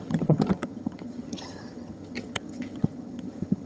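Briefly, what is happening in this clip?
Scattered light clicks and taps, irregular.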